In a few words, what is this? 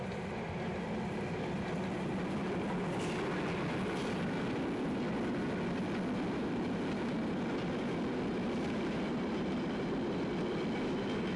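steam whistle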